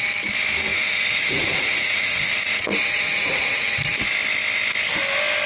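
Plastic bags crinkling and light clicks as small key-fob remotes in their bags are handled, with one sharper click about two and a half seconds in, over a steady hiss.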